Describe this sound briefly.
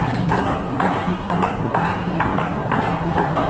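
Table tennis ball ticking back and forth in a steady forehand rally, each strike of ball on paddle and table a sharp click in an even rhythm.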